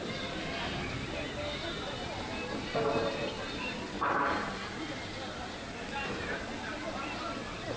Simatelele, Binga, Zimbabwe - Sounds near the school grounds...
… I walked off a bit from the meeting of the women, towards the school… midday sounds from the street, from a nearby borehole, and from the school grounds...